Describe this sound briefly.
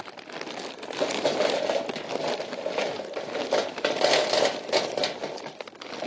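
Charcoal briquettes being poured out of a paper bag and clattering onto a pile.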